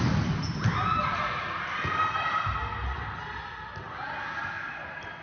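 A volleyball struck hard with a sharp smack just after the start, followed by players shouting in a large, echoing indoor hall, with a smaller knock about four seconds in.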